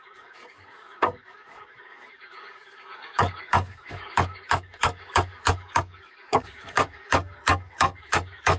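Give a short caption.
Hammer driving nails into wooden floor slats.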